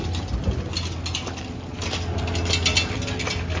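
Clusters of rapid light clicks over a steady low hum.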